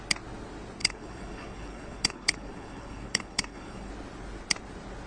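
Computer mouse button clicking: seven sharp clicks spread out, two of them coming in quick pairs, over a low steady hum.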